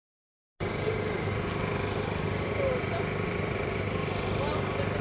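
A machine running steadily, with faint voices behind it; it cuts in abruptly about half a second in.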